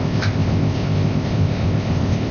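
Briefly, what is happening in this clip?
Steady low hum and rushing noise of running commercial kitchen equipment, like a ventilation fan, with a few faint clicks.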